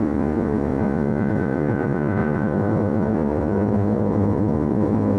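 Diesel-electric locomotives passing close by: a steady, even rumble of engines and wheels on the rails.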